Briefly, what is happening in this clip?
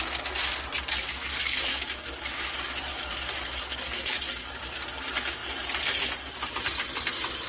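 Commercial coin sorter switched on.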